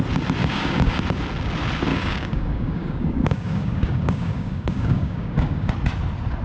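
Aerial fireworks shells bursting in quick succession: many sharp bangs, with a dense crackling hiss from about half a second in to about two and a half seconds in, then single bangs spaced a half second to a second apart.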